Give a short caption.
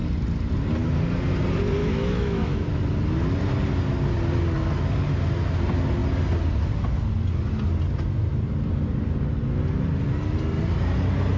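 Side-by-side UTV engine running under load and revving up and down repeatedly as the throttle is worked on and off.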